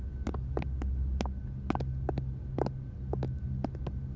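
Footsteps of shoes on a hard floor, sharp clicks about two a second, over a low drone whose upper tone swells and fades.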